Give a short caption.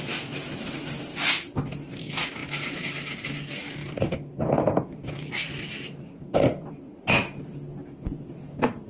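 Laundry containers being refilled and handled: a run of sharp clicks, taps and glassy clinks from caps, lids and glass jars.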